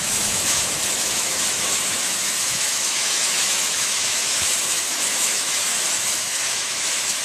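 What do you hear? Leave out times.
Damaging straight-line thunderstorm winds with driving heavy rain.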